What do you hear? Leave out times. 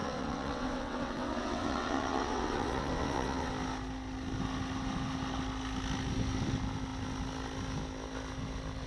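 Radio-controlled model helicopter flying aerobatics.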